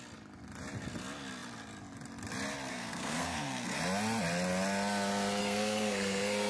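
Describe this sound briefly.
Suzuki RM 250 two-stroke motocross bike engine.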